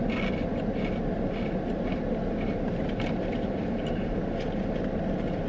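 Steady low running noise inside a parked car's cabin, with faint irregular crunches of someone chewing crunchy coated dried peas.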